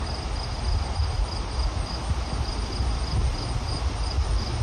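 Wind gusting on the microphone with a low rumble, faint leaf rustle above it, and an insect chirping steadily in a pulse of about two a second.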